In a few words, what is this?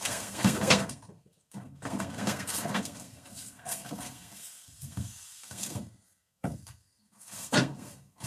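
hand tool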